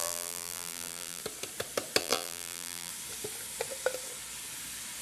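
Chopped onion going into hot melted margarine in a cooking pot, sizzling steadily. About one and a half seconds in there is a quick run of sharp light knocks, then a few fainter taps.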